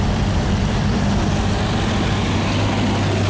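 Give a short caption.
DAF XF truck's diesel engine at full throttle, hauling a loaded tipper semi-trailer up onto loose, unrolled gravel.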